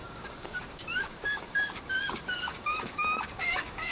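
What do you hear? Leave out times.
A dog whining.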